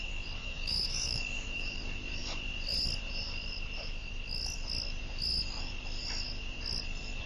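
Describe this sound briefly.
Night insects chirping.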